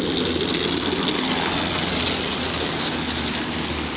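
Jagdpanzer Kürassier tank destroyer driving, its Steyr six-cylinder diesel engine running steadily under load with a low drone, easing off slightly as it moves away.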